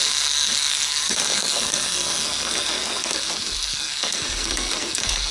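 K'nex ball machine running: a steady motor whir from its lifts, with a few sharp plastic clicks from the balls and track. Dull low thumps come in over the last couple of seconds.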